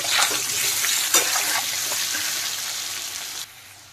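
Boiled new potatoes sizzling in hot mustard oil in a kadai, with a metal spatula scraping and turning them a few times. The sizzle stops abruptly about three and a half seconds in.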